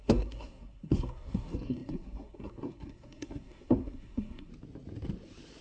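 A cardboard box being opened by hand, with irregular knocks and thumps of the lid and flaps and scraping and rustling of cardboard between them.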